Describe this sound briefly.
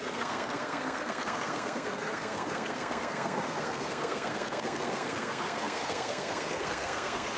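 Rocky mountain stream rushing and cascading over boulders, a steady rush of water.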